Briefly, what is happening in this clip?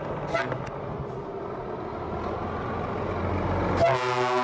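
Trucks driving past with air horns sounding.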